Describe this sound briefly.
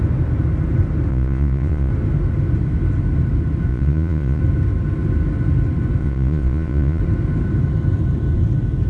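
Boeing 737-700's CFM56-7B turbofan engines at climb thrust just after takeoff, heard from inside the cabin. A steady heavy rumble with a few steady whining tones over it.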